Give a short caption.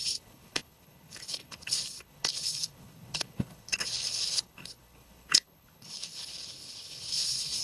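Low-voltage DC arc from two 80-watt solar panels in series (about 40 volts, 5 amps) drawn against sheet metal: hissing, crackling bursts that flare and cut out again and again as the arc is struck and lost.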